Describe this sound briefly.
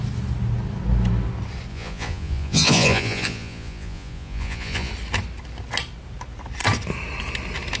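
Small sharp clicks and knocks of plastic and metal as a hand tool and fingers work the plastic spacer mechanism of a manual curtain grommet press, forcing it open to make room.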